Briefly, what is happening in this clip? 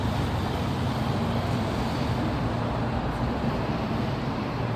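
Steady, loud background rumble and hiss of ambient noise, like distant traffic or building ventilation.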